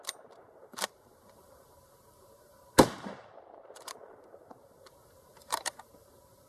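A single rifle shot from a Winchester Model 88 lever-action carbine in .308, about two and a half seconds in, with a short echo tail. Before and after it come the sharper metallic clicks of the lever action being worked to eject and chamber a round: two before the shot, and two more after it, the last a quick pair.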